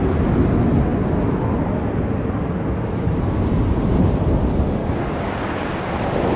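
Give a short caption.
Sea surf washing onto a sandy beach, with wind.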